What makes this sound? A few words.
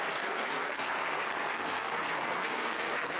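applause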